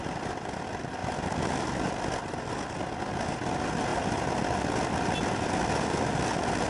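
Motor scooter cruising at about 50 km/h: steady engine running mixed with wind rush on the rider's microphone, growing slightly louder in the second half.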